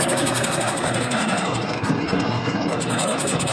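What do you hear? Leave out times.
Prismacolor marker tip rubbing faintly across colouring-book paper as a berry is coloured in, over a low steady hum.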